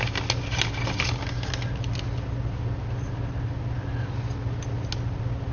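Quick clicks and rustles of RAM sticks and an envelope being handled and sorted, lasting about two seconds, then a steady low hum with a few faint clicks.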